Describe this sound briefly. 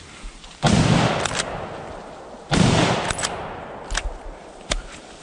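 Three rifle shots from a scoped hunting rifle.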